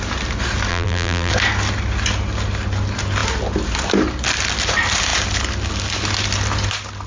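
Black plastic parcel wrapping and packing tape crinkling and crackling as it is handled and cut at with scissors, in irregular snaps, the sharpest about four seconds in. A steady low hum runs underneath and drops away near the end.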